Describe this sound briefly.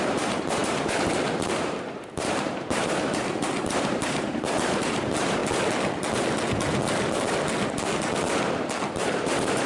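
A 100-shot 30 mm compound firework cake firing a dense, rapid run of shots, the launches and bursts following one another almost like machine-gun fire.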